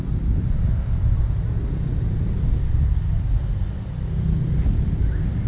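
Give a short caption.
Wind rumbling on an action camera's microphone, mixed with road traffic noise, with a faint steady high whine above it.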